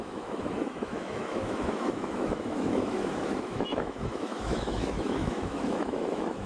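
Wind buffeting the microphone of a recording made from a vehicle moving fast along a road, over a steady rush of road and vehicle noise.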